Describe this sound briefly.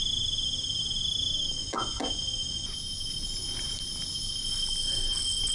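Night insects trilling steadily in several high pitches, with scattered faint footsteps and a few sharp clicks or knocks.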